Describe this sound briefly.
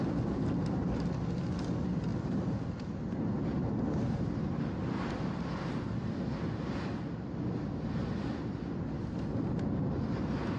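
Hurricane-force wind and driving rain against a window.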